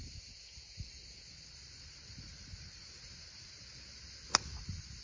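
Steady high outdoor insect buzz with one sharp click about four and a half seconds in, the crack of a golf club striking the ball.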